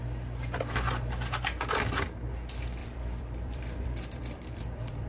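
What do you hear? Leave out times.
Headset box packaging being handled.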